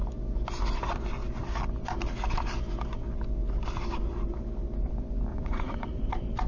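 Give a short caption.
Hands handling a plastic remote control, with rubbing and rustling throughout and a handful of sharp, spaced-out clicks.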